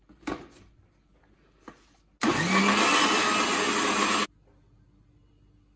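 Prestige mixer grinder's motor spinning up with a rising whine and running loud for about two seconds as it grinds cooked tomatoes into puree, then cutting off suddenly. A single knock comes earlier, about half a second in.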